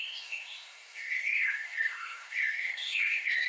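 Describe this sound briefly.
Small birds chirping in three long bouts of quick, high calls, with quieter stretches between them.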